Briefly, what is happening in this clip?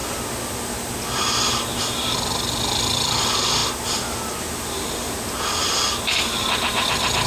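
Snoring of a sleeper.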